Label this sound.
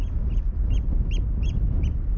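bird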